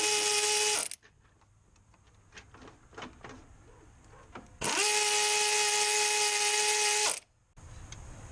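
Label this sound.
power drill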